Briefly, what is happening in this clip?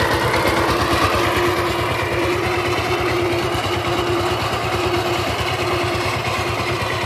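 Single-cylinder diesel engine of a two-wheel power tiller running steadily under load as it pulls a plank leveller: a rapid, even chugging. Its pitch rises and falls a little as the engine speed varies.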